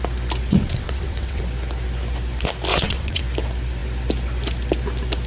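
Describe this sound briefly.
A cardboard box being unpacked by hand.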